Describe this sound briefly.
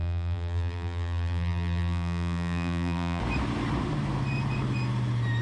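Off-road truck engine working on the trail.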